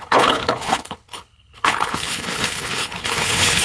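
Plastic bag of electric-fence insulators crinkling as it is picked up and handled: a few short crackles, then steady crinkling from about two seconds in.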